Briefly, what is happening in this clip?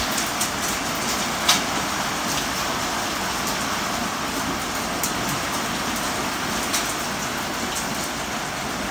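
Steady heavy rain falling, a constant hiss with scattered sharp drips and splats. Patches of low rumble come and go underneath.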